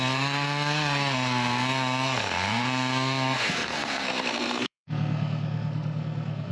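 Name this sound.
chainsaw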